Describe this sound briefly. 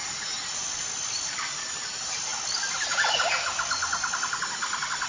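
Steady high insect drone with a regular pulsing tone, under birds calling.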